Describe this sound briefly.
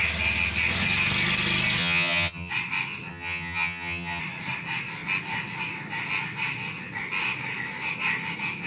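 Dense chorus of many frogs croaking, a continuous rapid pulsing, over a steady high trill of crickets.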